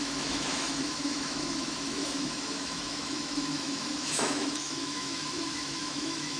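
Bukobot 3D printer running as it lays down the top layer of the printed gears: a steady mechanical hum with a thin steady high tone. A brief noise comes about four seconds in.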